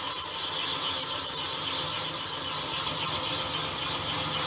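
Metal lathe running while a rear-mounted parting tool cuts through a spinning cast iron bar: a steady low machine hum under a continuous hissing cut, with no chatter.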